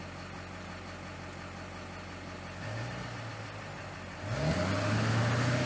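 Turbocharged truck engine idling with a steady low hum, swelling a little about three seconds in, then growing louder with a brief rise in pitch about four and a half seconds in.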